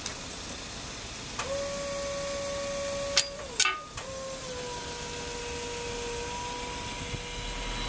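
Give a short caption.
Hydraulics of a Maxi Lift 150.2 truck-mounted crane whining as the boom is worked, over the low rumble of an engine and a few sharp clicks and knocks.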